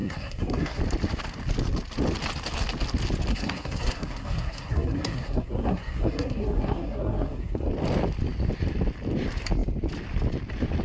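Wind buffeting the camera's microphone as a mountain bike descends fast over loose rock and gravel, with tyres crunching and the bike clattering and rattling over the bumps in irregular knocks.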